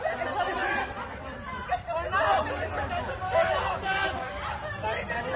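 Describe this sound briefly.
Several people's voices talking and calling out over one another, a confused babble of bystanders remonstrating with police.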